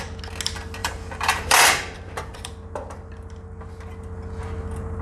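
Screwdriver working a lock fastener on a metal floor box cover: a few small clicks and scrapes of metal, with one louder clatter about two seconds in. A steady low hum runs underneath.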